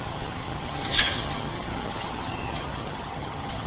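Steady low rumble of distant traffic, with one sharp high click about a second in and a few faint high squeaks after it.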